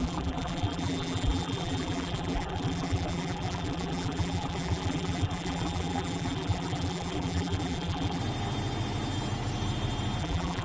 Washing machine work
clothes, clothing, dryer, laundry, machine, wash, washer, washing, washing-machine